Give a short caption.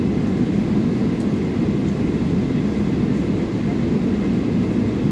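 Steady low cabin hum inside a taxiing Boeing 777-300ER, its GE90-115B engines at low taxi power.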